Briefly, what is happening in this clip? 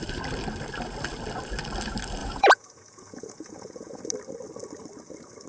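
Underwater sound recorded through a camera's waterproof housing.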